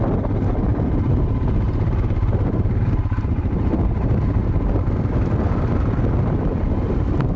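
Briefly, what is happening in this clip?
Motorcycle engine running steadily at low speed along a rough dirt trail, heard from a helmet-mounted camera with a heavy low rumble on the microphone.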